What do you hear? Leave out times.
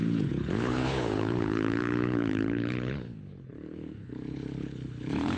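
Dirt bike engines revving hard and dropping off again and again as the bikes ride by, the pitch climbing and falling with each throttle change and gear shift. The sound swells and fades several times as riders come past.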